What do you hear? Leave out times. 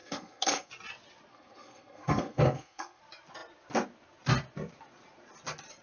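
A cardboard box of trading-card packs being opened and its packs tipped out onto a glass counter: irregular scrapes, taps and clicks.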